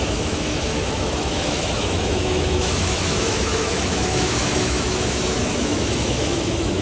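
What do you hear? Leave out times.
Steady rushing background noise, with faint scattered tones underneath.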